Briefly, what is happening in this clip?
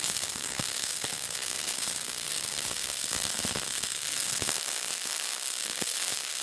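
MIG welding arc from a Lincoln Electric PowerMIG 260 laying a bead on quarter-inch carbon steel with .035 SuperArc wire at 21 volts: a steady, fast crackle over a hiss.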